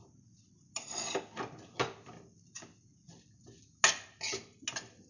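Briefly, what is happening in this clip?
Steel ladle scraping and clinking against a steel kadhai.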